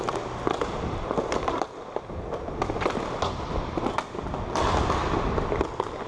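Inline roller hockey play on a plastic tile rink floor: a steady rumble of skate wheels rolling, broken by many sharp clacks of sticks and puck striking the floor.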